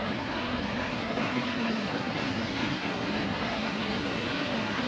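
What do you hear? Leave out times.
Freight train rolling past: the steady rumble and rattle of its cars on the rails.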